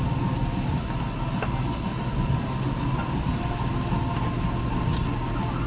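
Engine and road noise inside a Nissan Xterra's cab as it drives down a rough dirt forest track: a steady low drone, with a sharp knock at the start and another about one and a half seconds in.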